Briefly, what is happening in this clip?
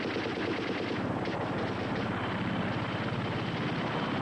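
Film action soundtrack of helicopter rotors and an airboat's engine and big rear propeller running at speed, mixed with rapid automatic gunfire, in a dense steady din.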